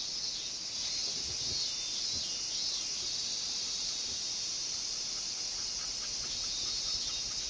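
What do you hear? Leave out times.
A steady, high-pitched chorus of insects chirring.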